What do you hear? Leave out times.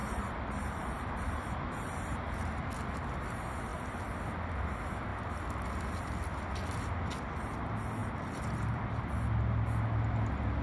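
Steady low rumble and hiss of background noise.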